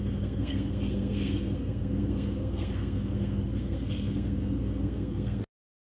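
A steady low hum, with a few faint scrapes of a plastic spatula stirring ground tomato sambal in a stone mortar. The sound cuts off suddenly about five and a half seconds in.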